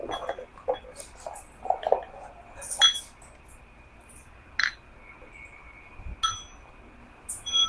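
Small metal singing bowl being handled: some light clatter, a few short clinks with the wooden striker, then struck near the end so that it rings on with a clear, steady tone.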